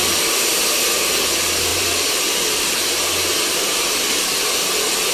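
Steady rushing hiss of a hair dryer blowing, with a faint low hum underneath that fades out about three and a half seconds in.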